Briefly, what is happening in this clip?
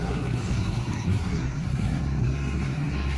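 A road vehicle passing by.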